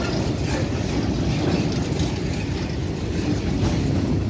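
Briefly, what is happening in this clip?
Freight train of covered goods wagons rolling past at close range: a steady rumble of steel wheels on the rails with clickety-clack, a couple of sharp metallic knocks and faint high wheel squeals.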